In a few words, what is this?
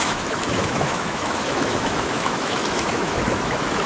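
river water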